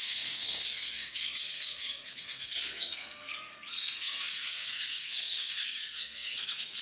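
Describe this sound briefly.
Several caged small birds, budgerigars among them, chattering and chirping.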